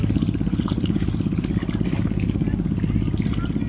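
A boat engine running steadily with a low, even throb.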